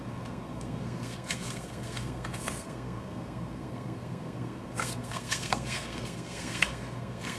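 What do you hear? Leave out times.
Paper pages of a book being turned and handled by hand: scattered short rustles and flicks, some in quick clusters, over a low steady hum.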